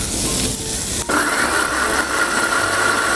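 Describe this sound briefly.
Electric mixer grinder (mixie) running with its small steel jar, grinding grated coconut, curry leaves and cumin into a coconut masala: a steady high-pitched whine.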